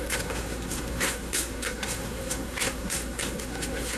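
A tarot deck being shuffled by hand: about ten short, irregular clicks as the cards slap against one another.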